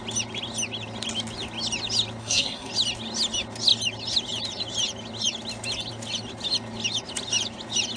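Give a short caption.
Many newly hatched chicks peeping nonstop, a dense chorus of short high chirps, over a steady low hum.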